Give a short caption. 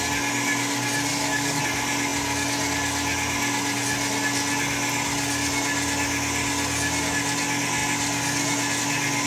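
Geared electric motor on a round-column mill running steadily as it raises the mill head up the column: a steady hum with several held tones.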